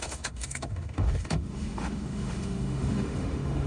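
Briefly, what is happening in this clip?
A few sharp clicks and clacks from a Ford F-150 pickup's door handle and latch as the door is opened.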